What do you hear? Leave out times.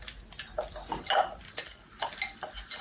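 Light handling noise: irregular soft crackles and taps of dried flower stems being set into a pot.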